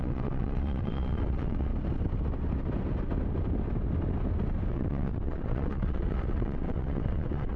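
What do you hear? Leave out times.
Motorcycle on the move, heard from the rider's seat: steady engine and road noise under heavy wind rumble on the phone's microphone, with a few faint short high tones in the traffic.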